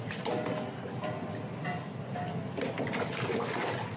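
Water poured from a plastic scoop over a wet dog's back, splashing onto the dog and the wet tiled floor, with the heaviest splashing about two and a half to three and a half seconds in.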